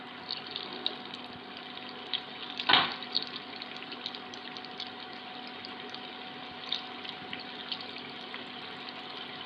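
Poha vadas, just dropped in, deep-frying in hot oil: a steady sizzle with scattered small pops and crackles, and one louder crackle about three seconds in.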